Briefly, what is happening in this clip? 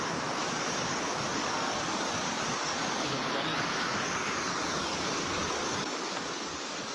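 Rushing water of a swollen hill stream spilling over rocks as a small waterfall.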